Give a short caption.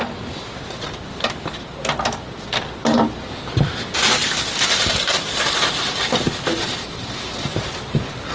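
Scattered light taps and clicks at irregular intervals.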